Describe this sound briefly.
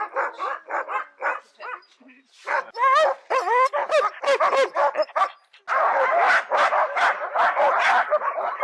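A team of harnessed sled dogs barking, yipping and yelping.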